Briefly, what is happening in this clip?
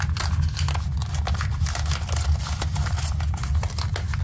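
Paper being folded and creased by hand: rustling and crinkling with frequent small crackles and taps from fingers and nails pressing the folds.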